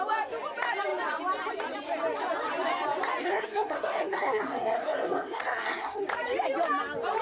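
A crowd of women's voices talking and calling out all at once, with a few scattered sharp hand claps.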